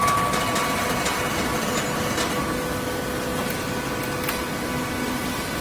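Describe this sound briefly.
Hydraulic OCC (waste cardboard) baler running: a steady machine hum from its hydraulic power unit, with a whine that comes and goes.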